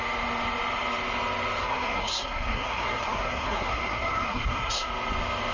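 A small pan-type concrete mixer runs with a steady mechanical drone. Over it, a steel shovel scrapes into a pile of sand and gravel twice, about two and a half seconds apart, with a few dull thumps between the scrapes.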